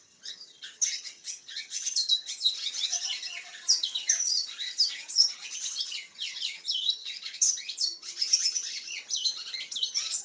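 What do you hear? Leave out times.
A caged congo songbird singing: a fast, continuous string of high chirps, trills and short sweeping notes.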